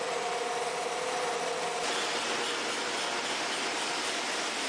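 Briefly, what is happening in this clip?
CRT production-line machinery running.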